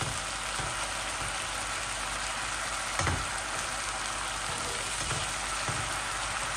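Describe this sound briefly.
Chicken pieces sizzling steadily as they fry in a non-stick wok, with a wooden spatula stirring and knocking against the pan now and then. The water from the washed chicken is cooking off and the oil is beginning to separate.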